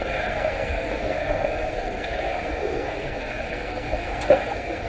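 Underwater pool sound picked up by a submerged camera: steady, muffled water noise, with one short knock about four and a half seconds in.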